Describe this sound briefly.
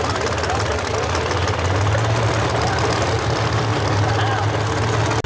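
Drag-race car engines.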